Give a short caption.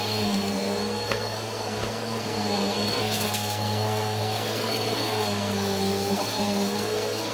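Upright vacuum cleaner running steadily as it is pushed over carpet, its motor humming under a thin high whine, with a few faint ticks.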